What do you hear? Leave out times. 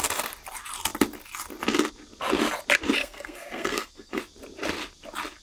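Close-miked crunching and chewing of chocolate snacks, among them a crunchy biscuit stick: many irregular sharp crunches.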